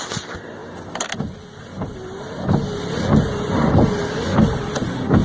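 Sharp clicks from the new turn-signal and wiper combination switch being worked, then a steady ticking about one and a half times a second from the 2002 Ford F-350's dash as the switch's functions are tested.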